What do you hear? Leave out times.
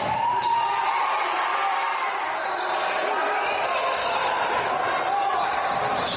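Live gym sound of a basketball game: a ball dribbling on a hardwood court, with indistinct voices echoing in a large hall.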